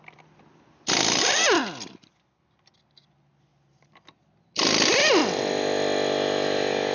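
Pneumatic impact wrench working a car's lug nuts, fed by a battery-powered one-gallon compressor: a burst of about a second, then a pause, then a second run that drops in pitch as it bites and settles into a steady sound that fades toward the end.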